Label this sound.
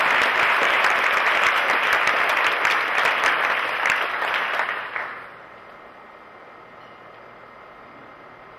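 applause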